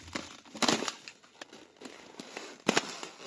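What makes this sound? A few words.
crackling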